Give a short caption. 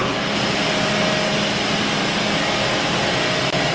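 CNC machine-shop machinery running.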